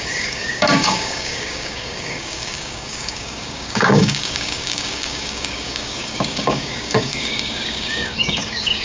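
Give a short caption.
Freshly grilled pork sizzling as it rests.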